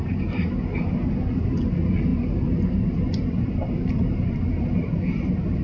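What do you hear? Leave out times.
Steady low rumble of a car idling, heard from inside its cabin.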